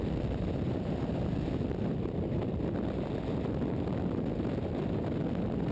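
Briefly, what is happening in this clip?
Freefall wind rushing across a camera's microphone: a loud, steady, low rush that does not let up.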